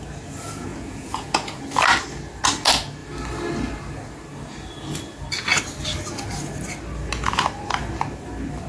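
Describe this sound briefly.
Sharp, irregular plastic clicks and taps from handling a handheld sound level meter as its battery cover is fitted and snapped shut.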